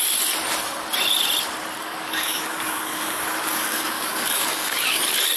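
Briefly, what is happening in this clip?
HSP Brontosaurus Pro electric RC monster truck driving under throttle: a high-pitched motor and gear whine with hiss from the tyres.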